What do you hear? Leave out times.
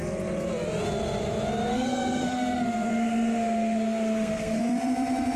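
FPV quadcopter's T-Motor F40 Pro 2400KV brushless motors whining with the throttle. The pitch holds, sags and climbs again.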